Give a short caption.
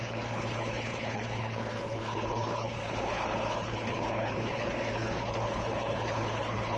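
Diesel engine of a JCB 3DX backhoe loader running steadily while it digs and loads soil, with a tractor engine running alongside.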